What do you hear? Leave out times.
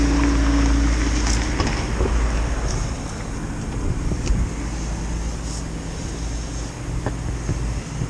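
Street traffic.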